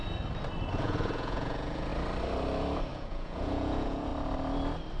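Royal Enfield Himalayan 450's single-cylinder engine running under way. Its pitch climbs, drops at a gear change about three seconds in, then holds steadier, with another brief break near the end.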